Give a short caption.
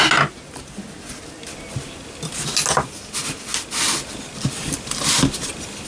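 Small hammer tapping a steel roll pin into the bronze pump housing of a Setra pump-up air rifle.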